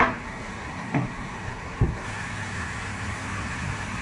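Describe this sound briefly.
Steady mechanical hum with a hiss under it in a kitchen while a pan of pepper and tomato sauce cooks on a gas hob.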